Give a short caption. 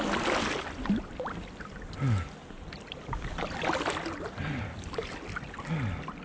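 Kayak paddling through shallow water.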